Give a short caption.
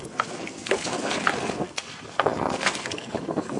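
Wet gillnet being hauled by hand over the side of a small boat, with water splashing and dripping off the mesh in uneven swells.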